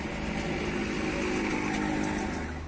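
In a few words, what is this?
truck engine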